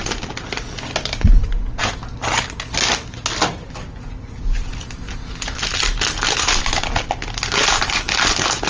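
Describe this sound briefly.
Panini Prizm basketball foil card packs being handled and torn open: crinkling and tearing of the foil wrappers in irregular bursts.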